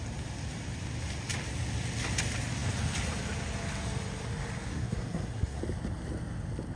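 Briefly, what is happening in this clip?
Low, steady rumble of a CN freight train moving away into the distance, mixed with wind buffeting the microphone.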